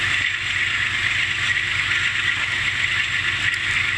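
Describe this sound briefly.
Passenger train coaches rolling past on snow-covered track: a steady hiss and rumble of the train in motion.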